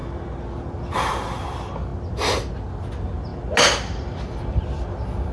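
A golf club strikes a ball off a range mat with a single sharp crack about three and a half seconds in. Two softer hissing noises come a little before it.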